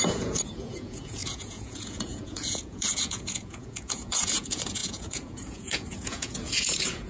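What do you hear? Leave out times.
Close hand work on a steel pipe wrench: a razor blade trimming blue painter's tape and tape being pulled and torn, heard as scattered sharp clicks and scrapes.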